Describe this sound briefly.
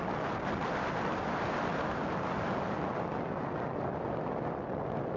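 Wind buffeting the microphone on open grassland: a steady rushing noise with no tones in it.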